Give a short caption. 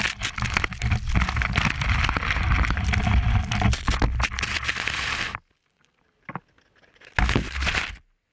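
Skis scraping and hissing over packed snow, with steady low wind noise on the microphone, building in level.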